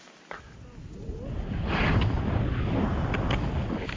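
Wind noise on the microphone and skis sliding and scraping over firm snow as a skier moves off down a steep couloir, building up from about half a second in. A couple of short ticks about three seconds in.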